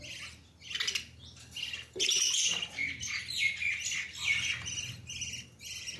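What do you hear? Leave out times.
Budgerigars chirping.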